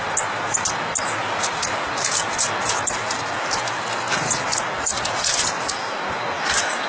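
Eurasian nuthatch at a hand of sunflower seeds: a scatter of short, sharp high ticks and chirps at irregular intervals, the loudest about five seconds in, over a steady hiss.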